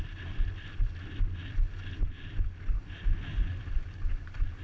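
Low, fairly regular thumps, about two or three a second, with wind on the microphone, as the flooded Yamaha YZ125 two-stroke is pushed and rolled to bump-start it without yet firing.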